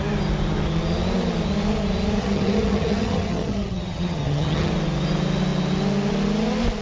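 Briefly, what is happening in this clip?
Quadcopter drone's electric motors and propellers humming, heard up close from the drone's own onboard camera, the pitch wavering as the throttle changes.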